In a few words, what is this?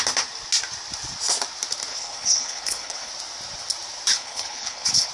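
wooden dowels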